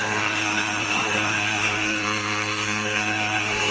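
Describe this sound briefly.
Gyrocopter's Subaru EA-81 flat-four engine driving a Warp Drive propeller through an NSI gearbox, running steadily at high power through the takeoff roll and climb-out.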